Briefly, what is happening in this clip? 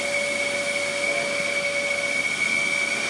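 Dyson DC11 cylinder vacuum cleaner running steadily with a constant high whine over its rush of air, its turbo brush head pushed back and forth across a carpet rug.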